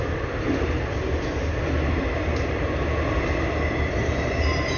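Seoul Subway Line 9 train running, heard from inside its rearmost, unpowered car: a steady low rumble of wheels on the track with an even running noise.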